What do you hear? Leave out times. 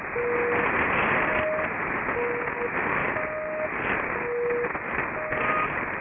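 HAARP shortwave transmission heard through AM receivers tuned to 2800 and 3300 kHz.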